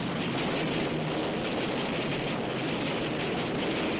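Propeller aircraft engines droning steadily under a wind-like rush of noise, with a faint low hum and no change in level.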